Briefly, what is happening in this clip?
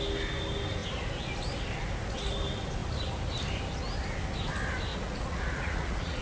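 Park bird ambience: scattered short calls from several birds over a steady low background rumble.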